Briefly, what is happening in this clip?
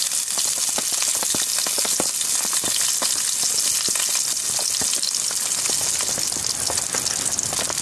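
Pieces of meat frying in a small pan on a wood stove, a steady loud sizzle, with tongs clicking against the pan as the pieces are turned.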